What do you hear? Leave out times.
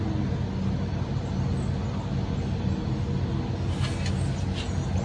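Steady low background hum of outdoor ambience, with a few faint small sounds now and then.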